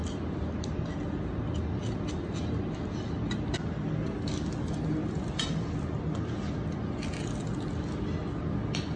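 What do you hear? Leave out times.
Kitchen knife slicing and scraping through bonito flesh and along the bones on a plastic cutting board, with scattered light clicks and taps, over a steady low background noise.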